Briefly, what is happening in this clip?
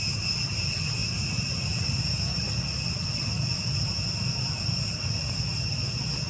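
A steady insect chorus: a high, unbroken whine held at several pitches, over a constant low rumble.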